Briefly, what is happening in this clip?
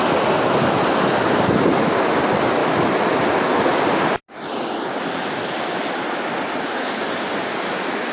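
Steady rushing of a waterfall and river water.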